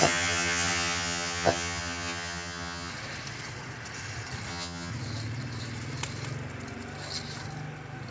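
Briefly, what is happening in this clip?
Wet, freshly washed rice going into hot ghee and masala in a pot, setting off a loud sizzle that slowly dies down.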